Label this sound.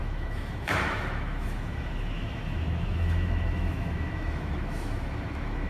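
footsteps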